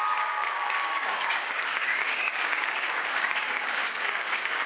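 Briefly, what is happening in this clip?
Audience applauding steadily.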